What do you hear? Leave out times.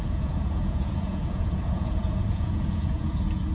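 Steady low rumble of a pickup truck's engine idling, heard from inside the closed cab.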